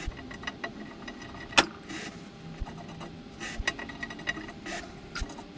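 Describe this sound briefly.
Small machine screws being driven by hand with a screwdriver into the threaded metal ring holding a rocket nozzle.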